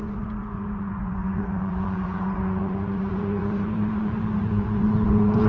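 An engine hums steadily as it passes, its pitch drifting slowly lower and getting louder near the end.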